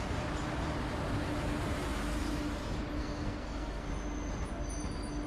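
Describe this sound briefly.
A passenger train pulling into the platform, its locomotive and coaches rolling past close by with a loud, steady rumble.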